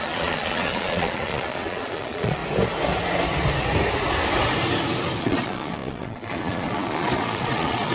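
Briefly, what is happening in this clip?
Postwar Lionel O-gauge electric trains running on the layout's three-rail track: a steady whir of the motor with the wheels running over the rails.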